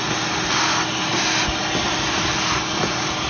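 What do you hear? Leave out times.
Ridgid portable wet/dry shop vacuum running steadily, a loud rush of air with a steady hum through it, as its hose sucks dust and debris off a freshly sanded fiberglass boat hull.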